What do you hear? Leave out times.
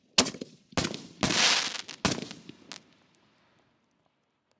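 Dominator Simply The Best 5-inch canister shells going off in quick succession.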